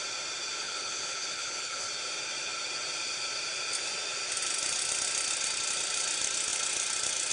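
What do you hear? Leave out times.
Steady hiss of a pressure burner heater running.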